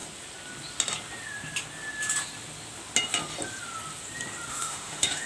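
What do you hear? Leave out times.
Bondas deep-frying in hot oil in a metal kadai, a steady sizzle.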